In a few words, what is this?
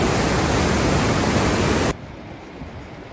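river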